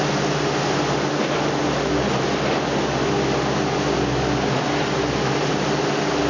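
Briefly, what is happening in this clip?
Hydraulic breaker of a B800 demolition robot hammering rapidly and continuously against the refractory brick lining of a furnace, with the machine's hydraulics running underneath.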